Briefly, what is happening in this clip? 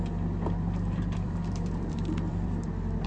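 Case 770 backhoe loader's diesel engine running steadily under hydraulic work, with many sharp clacks and knocks of stones and gravel rattling as the backhoe bucket dumps its load into a tractor trolley and scrapes into the rocky ground.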